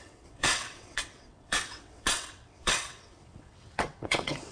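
A hammer striking the end of a cam bearing removal tool's bar, six sharp metal blows about half a second apart, driving a cam bearing out of a Ford 302 V8 engine block. Near the end come a few lighter metallic clinks.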